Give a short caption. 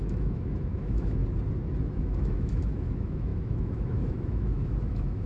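Steady low rumble of tyres and engine inside the cabin of a car cruising on a concrete-surfaced toll road.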